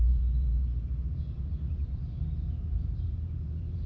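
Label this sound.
ambience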